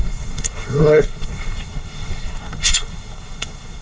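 A metal fork clinking and clicking as it is picked up, with one sharp clink about three seconds in. A short wordless sound from a man's voice comes about a second in.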